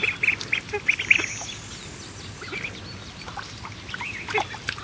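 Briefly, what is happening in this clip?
A group of ducklings peeping.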